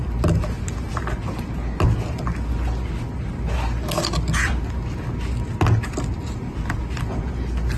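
Oyster shucking knife prying into a clustered oyster shell: four sharp clicks and scrapes of steel on shell, the loudest near the end, over a steady low hum.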